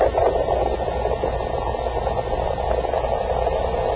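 Steady rushing, bubbling water noise picked up by a camera half-submerged in lake water, heard muffled through the waterlogged camera.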